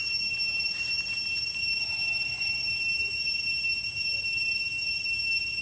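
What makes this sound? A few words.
cicada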